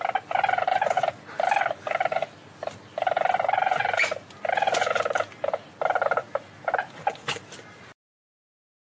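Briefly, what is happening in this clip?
Weasel calling in rapid pulsed trills: several bouts of fast chattering notes.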